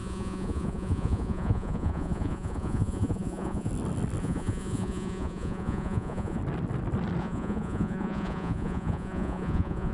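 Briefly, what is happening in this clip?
Small motorcycle engine under way while riding.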